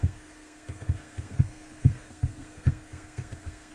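Soft, dull low thumps, a few a second at uneven spacing, over a faint steady electrical hum.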